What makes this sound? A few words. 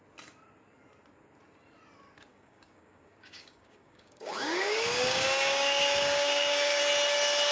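electric blower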